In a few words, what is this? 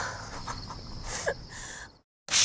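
crickets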